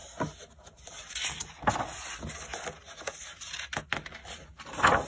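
Paper pages of a hardcover picture book turned by hand, rustling and scraping in several short bursts.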